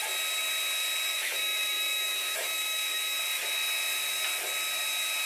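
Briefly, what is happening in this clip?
Monoprice Maker Select Mini 3D printer printing: its stepper motors give a steady whine of several high tones, with small blips as the print head changes direction.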